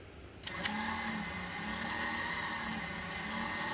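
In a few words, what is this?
toy washing machine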